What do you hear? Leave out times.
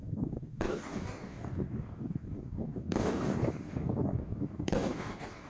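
Epic Fireworks Mayhem, a 19-shot 30mm-bore consumer firework cake, firing its shots.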